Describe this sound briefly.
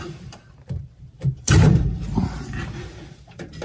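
Hands disconnecting wires from a pellet stove's combustion blower motor: wires and crimp spade connectors rustling and scraping against the stove's sheet metal.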